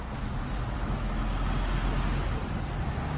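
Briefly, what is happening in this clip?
Road traffic: cars passing one after another in repeated swells of tyre and engine noise.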